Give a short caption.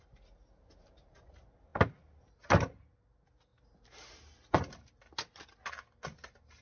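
MDF panels and cordless power tools being set down and handled on a worktable: a scatter of separate knocks and clunks, some in quick pairs.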